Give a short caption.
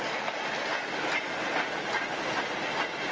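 A goods train of wagons hauled by a steam locomotive passes close by, its wheels clattering rapidly over the rail joints.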